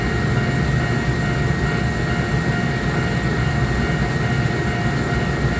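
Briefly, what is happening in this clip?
Kintetsu 3200 series electric train standing at a level crossing, its on-board equipment giving a steady hum, while the crossing's alarm rings on with a steady repeating tone.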